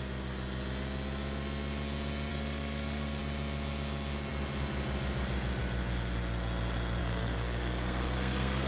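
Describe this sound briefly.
Paramotor engine and propeller running in flight, heard close up from the harness. Its pitch drops and rises several times as the throttle is eased and opened again.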